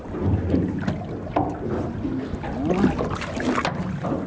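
Sea water splashing and lapping at the side of a small boat as a hooked fish is brought up to the surface, with a few sharp splashes and wind on the microphone.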